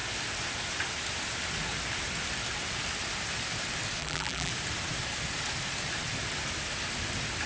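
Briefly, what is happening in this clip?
Steady rain hissing, with a low rumble of thunder underneath that swells and eases.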